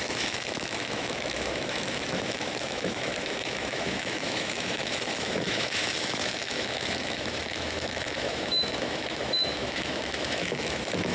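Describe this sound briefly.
Coated chicken cubes frying in hot coconut oil in a non-stick pan, sizzling and crackling steadily over high heat as a spatula turns them.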